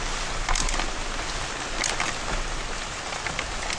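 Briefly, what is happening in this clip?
Plastic EVAP purge valve and its hose fitting being pushed and worked by hand, giving a handful of sharp clicks and taps with rustling in between as it is forced onto a fitting that won't seat well.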